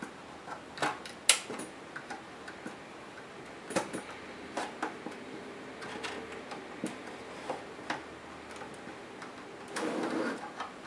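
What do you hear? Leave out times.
Plastic case clips of a Samsung NP305E7A laptop clicking as the case seam is pried open with a pocket-knife blade: irregular sharp clicks and snaps.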